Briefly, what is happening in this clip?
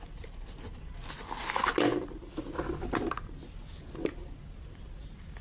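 Handling of a plastic toy phone and its cardboard box.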